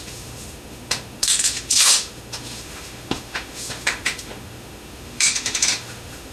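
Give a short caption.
Kitchen handling noises as ingredients are measured out.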